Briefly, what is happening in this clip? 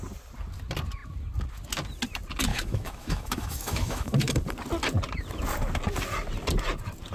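A dog scrambling into the back seat of a car: irregular claw clicks, knocks and thumps against the door sill and seat.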